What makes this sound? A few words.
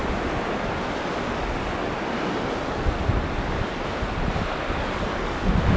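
ocean waves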